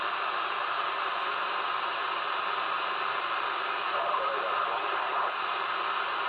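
Steady radio static from a two-way radio's speaker with the squelch open: an even hiss with no station coming through, bar faint traces of a weak signal about four seconds in.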